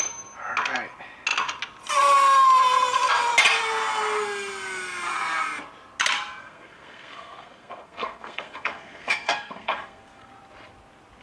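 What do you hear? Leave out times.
Hand-pumped 20-ton hydraulic shop press worked in a rapid run of clicks as it forces the rear output bearing off a T50 transmission shaft.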